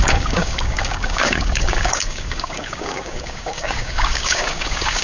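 Water and mud sloshing and splashing in irregular strokes as live catfish are handled in a muddy basin and the basin is carried through wet mud, over a steady low rumble.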